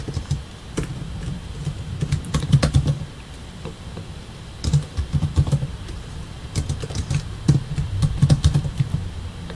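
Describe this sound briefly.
Computer keyboard typing: runs of quick keystrokes with short pauses between them.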